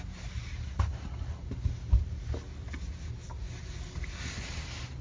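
Soft rustling and scuffing as a sneaker is worked off one foot and the bare foot is set down on a leg cast, with two light knocks about one and two seconds in. A low, steady room hum sits underneath.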